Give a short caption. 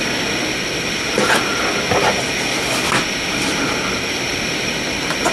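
Hands opening and handling the flaps of a corrugated cardboard shipping box: a few light taps and rustles.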